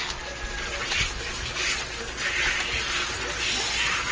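Water spraying from a hose spray nozzle onto a wet Maltese's coat and the plastic grate beneath it, rinsing the dog. A steady hiss and splatter that swells and eases several times as the spray moves.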